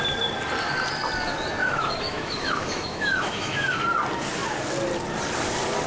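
Birds calling in the garden trees: a few short whistled notes that slide downward, about two and a half to three and a half seconds in, with thin high notes before them. Underneath is a steady wash of irrigation water running over the lawn and path.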